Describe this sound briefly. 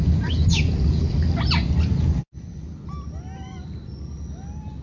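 High animal calls: three steep rising squeals over a loud low rumble of noise.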